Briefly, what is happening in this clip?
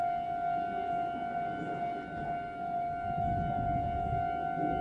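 Railway warning alarm holding one steady high tone with overtones, unbroken, signalling that a train is about to pass through the station.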